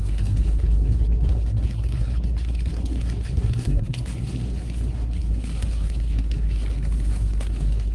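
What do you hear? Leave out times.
Strong gusts of summer thunderstorm wind buffeting the microphone, a heavy, steady low rumble, with the first raindrops of the storm spattering.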